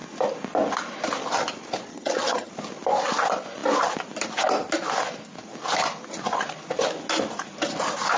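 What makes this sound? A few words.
cooking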